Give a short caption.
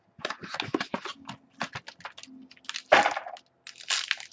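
A trading-card pack's wrapper being torn open and crinkled.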